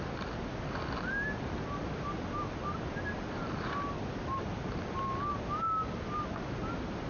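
A series of short, high whistled notes, some gliding upward, scattered irregularly over a faint steady hiss, with one louder note about six seconds in.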